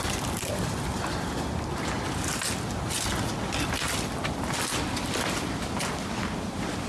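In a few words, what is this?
footsteps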